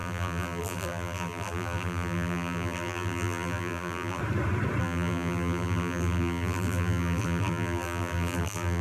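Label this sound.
background hum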